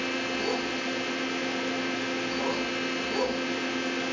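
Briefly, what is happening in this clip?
CNC milling machine running with a steady whine while a tapered end mill slowly cuts tapered holes in an index plate, with faint regular ticks.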